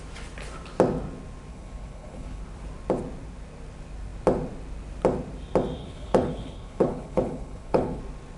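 About ten sharp taps on an interactive touchscreen board as its toolbar buttons are pressed repeatedly, undoing the written work; the taps come closer together in the second half.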